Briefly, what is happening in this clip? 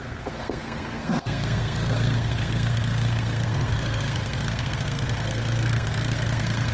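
An engine running steadily with a loud, even noise and a low hum.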